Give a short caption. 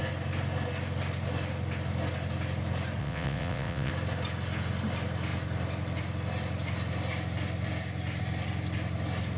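A heavy machinery engine running steadily at an unchanging speed: a deep, even drone with a rough, noisy edge.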